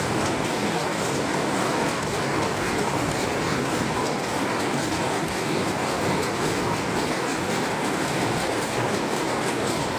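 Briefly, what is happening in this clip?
Many weaving looms running together, weaving fiberglass insect-screen mesh: a loud, dense, steady mechanical clatter of rapid beats.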